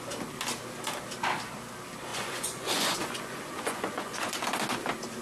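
Soft scattered clicks and light knocks with one brief rustle about two and a half seconds in: handling noise and footsteps as the camera is carried through a room.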